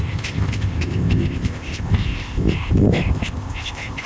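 Mallard ducks quacking, a cluster of short quacks about three seconds in, over a low steady rumble.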